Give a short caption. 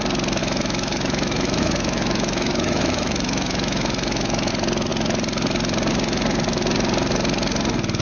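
Albatros motorized towing dog (mini snowmobile) engine idling with a rapid, even chug.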